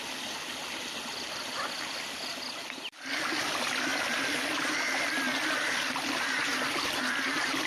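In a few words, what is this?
stream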